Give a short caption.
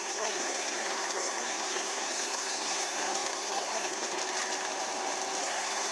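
Galotrax 300 tracked forestry mulcher running steadily at full speed while mulching brush and branches: a constant high hum over the dense noise of the machine's engine and the shredding.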